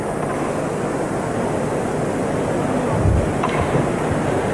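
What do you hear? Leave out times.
Arena crowd noise, a steady wash of murmur from the spectators.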